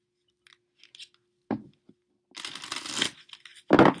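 Tarot cards being handled over a faint steady hum: a single knock, then a rasping shuffle of the cards lasting under a second, and a sharp slap at the very end.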